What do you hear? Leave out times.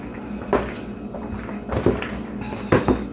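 Wooden spoon stirring hot elbow macaroni in a plastic mixing bowl, knocking and tapping against the bowl at irregular moments.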